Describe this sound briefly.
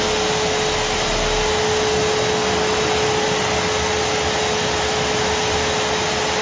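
Rowenta vacuum cleaner running steadily: a loud rushing of air with a constant whine from the motor.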